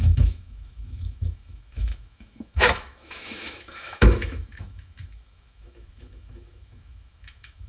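Hands working plastic drain fittings under a sink. There is rubbing and low bumping as a black plastic 90° elbow is pushed and twisted onto its pipe, then scattered knocks and clicks of fittings and tools. The loudest is a sharp knock about four seconds in.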